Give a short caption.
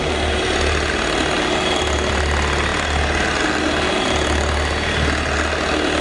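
Electric hand mixer running steadily, its beaters whisking double cream and icing sugar in a glass bowl, a constant motor hum with one steady tone.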